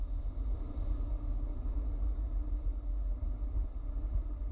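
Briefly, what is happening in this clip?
Steady wind rushing and buffeting over the microphone of a camera on a moving e-bike, with road noise and a steady low hum underneath.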